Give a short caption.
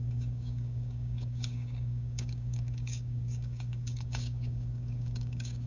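Origami paper crackling and creasing under the fingers as it is folded: a string of faint, crisp crackles.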